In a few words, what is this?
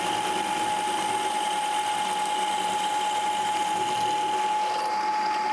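milling machine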